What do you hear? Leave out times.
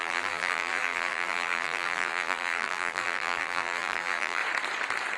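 Theatre audience applauding: a loud, dense, steady clapping.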